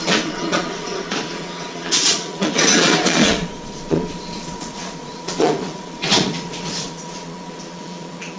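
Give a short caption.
Kitchen clatter.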